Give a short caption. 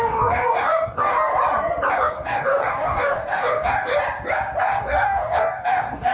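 A dog barking over and over, with some howling and yipping mixed in.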